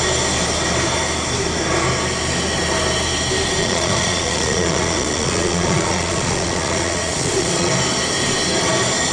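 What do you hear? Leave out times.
Triple-expansion stationary steam pumping engine turning over on compressed air instead of steam, running steadily with an even mechanical noise from its moving parts.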